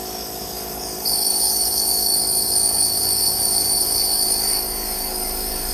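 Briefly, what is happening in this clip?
Nebulizer compressor running with a steady high-pitched buzz and hum.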